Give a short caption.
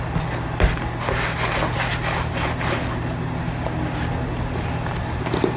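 Hands rolling strands of challah dough back and forth on a floured stone countertop.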